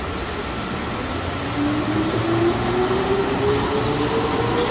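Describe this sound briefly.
Keihan electric commuter train pulling out of a station.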